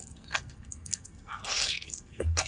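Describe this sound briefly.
Close-miked chewing and biting of braised pork leg, a dense run of short clicks.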